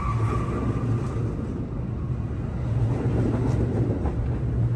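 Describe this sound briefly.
New York City subway train moving past along the platform.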